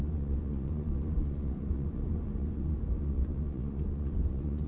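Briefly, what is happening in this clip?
Steady, loud low cabin roar of an Airbus A320-214 on approach: its CFM56 engines and the rush of air over the fuselage, heard inside the cabin from a seat behind the wing.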